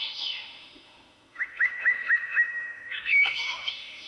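Birds chirping faintly, with a quick run of short repeated notes in the middle and other chirps around it.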